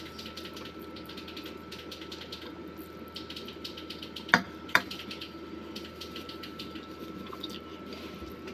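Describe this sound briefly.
A person eating instant ramen noodles.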